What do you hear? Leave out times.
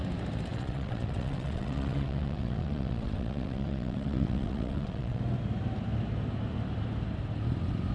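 A procession of classic cars driving slowly past one after another, engines running at low speed.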